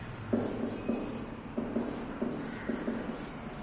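Dry-erase marker writing on a whiteboard: a run of short, faint strokes as a word is written out.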